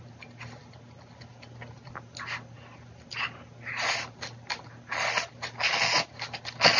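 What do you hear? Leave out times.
Close-up eating sounds of instant ramen with bean sprouts: noodles slurped and crunchy bean sprouts chewed in irregular bursts.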